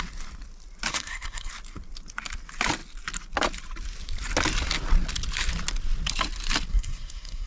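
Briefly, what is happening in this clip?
Irregular crinkling, rustling and scraping of material being handled.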